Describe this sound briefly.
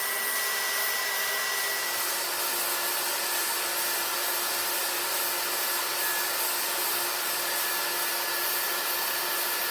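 Blast cabinet's sandblasting gun blasting rust off a steel meat cleaver.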